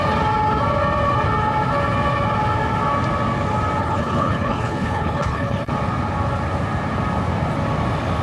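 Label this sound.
siren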